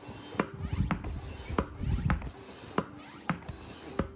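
Tobin Sports inflatable-kayak hand pump being worked up and down at a steady pace: each stroke a rush of air with a sharp click as the handle changes direction, about seven clicks in all. It stops shortly before the end. The kayak chamber it is filling is still at 0 PSI.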